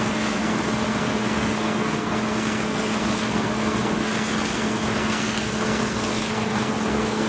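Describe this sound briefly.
Fire engine's pump engine running steadily under load, a constant hum, while it supplies hose streams, over a steady hiss.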